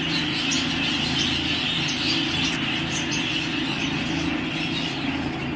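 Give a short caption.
Exhibition budgerigars chattering continuously, a dense run of chirps and warbles over a steady low hum. The sound drops out abruptly for an instant a few times.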